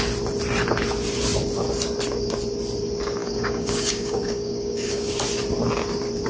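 Glossy pages of a hardcover photo book being turned by hand, giving soft paper rustles and light taps, over a steady faint hum.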